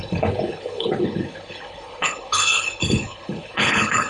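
A spatula scraping and knocking against a wok while stir-frying minced chicken: a series of short clinks and scrapes, with the loudest burst near the end.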